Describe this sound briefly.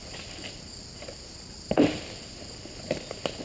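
Steady high-pitched chirring of insects.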